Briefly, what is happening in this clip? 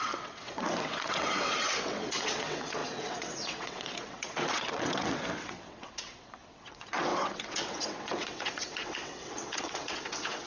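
Irregular rustling and clicking from a hand-held camera being carried while its holder walks, with soft footsteps on carpet.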